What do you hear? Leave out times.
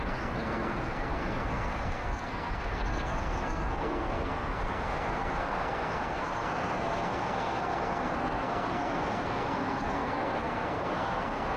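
GE90-115B turbofan engines of a Boeing 777-300ER running at low taxi power as the airliner rolls along the taxiway, a loud, steady jet noise.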